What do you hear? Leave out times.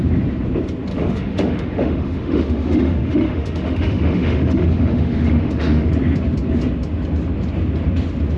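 Reunification Express sleeper train running on the rails: a steady low rumble with scattered clicks and knocks from the wheels and carriage.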